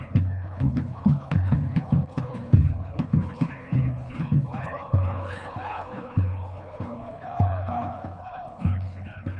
some drumming, singing, speaking landscape from the eve of heathen festival Jore